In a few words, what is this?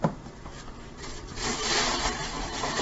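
paper rustling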